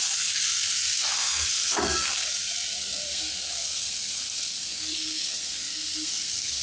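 Curry-leaf gravy with fried fish pieces sizzling faintly in a metal kadai as a steady high hiss. A couple of light knocks stand out, the clearest about one and a half seconds in.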